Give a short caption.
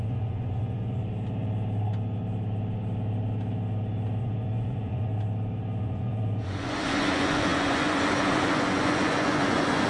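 Fendt 939 Vario tractor's diesel engine running steadily under heavy load while pulling a deep plough.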